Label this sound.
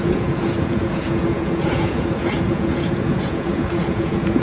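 marker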